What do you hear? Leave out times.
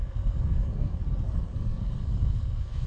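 Wind buffeting the microphone of a cyclist coasting downhill at speed: a steady low rumble.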